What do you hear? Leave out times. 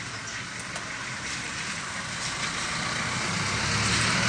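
Steady hiss of heavy rain.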